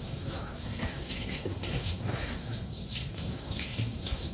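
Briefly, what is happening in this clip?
Water running from a garden hose, spraying and splashing onto wet paving and a wire cage.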